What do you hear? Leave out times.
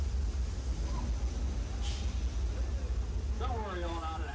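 Staged flash flood on a studio street set: a torrent of water released down the street, rushing and splashing over a deep rumble.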